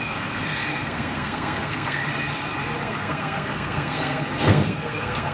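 Steel trolleys of an overhead meat rail rolling and squealing as hanging carcasses are pushed along, over a steady machinery hum. There is one loud metal clank about four and a half seconds in.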